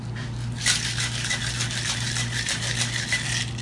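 Ice rattling in a metal cocktail shaker as a creamy cocktail is shaken hard, a rapid even clatter that starts about a second in and stops shortly before the end.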